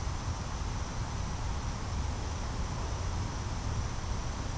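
Steady outdoor background at dusk: a low rumble under a faint, high, unbroken chirring of crickets.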